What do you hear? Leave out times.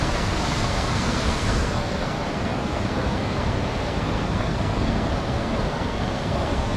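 Steady rush of river water pouring over a weir and through fast shallows.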